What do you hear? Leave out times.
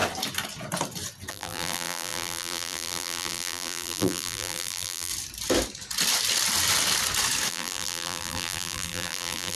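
Plastic packaging crinkling and rustling as it is handled and pulled off a new prosthetic leg liner.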